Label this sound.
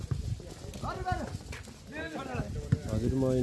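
voices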